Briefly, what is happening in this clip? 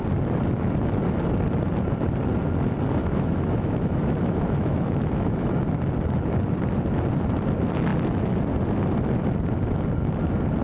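Steady wind rush on a bike-mounted camera's microphone at cruising speed, with the Honda CB1000R's inline-four engine running under it.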